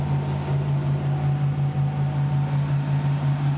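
Fishing boat's engine running steadily under way, a loud low drone with an even pulse several times a second.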